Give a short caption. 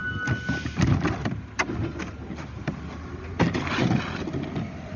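Mack LEU rear-loader garbage truck's diesel engine running, its pitch rising and falling.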